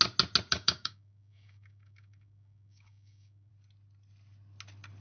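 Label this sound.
mixer beaters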